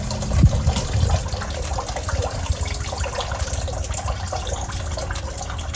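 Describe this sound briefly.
Everbilt submersible sump pump running in a sump pit, with water trickling and churning as it pumps the pit down, and a faint steady hum.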